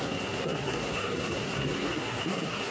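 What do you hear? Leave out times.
Steady rain falling on wet ground and leaves, with a steady high-pitched drone underneath.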